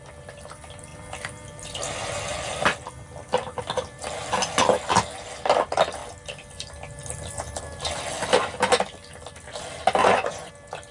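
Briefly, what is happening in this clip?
Small stream of water from a toy kitchen sink's faucet splashing over plastic toy fruit, with plastic pieces clicking and knocking against each other and the basin.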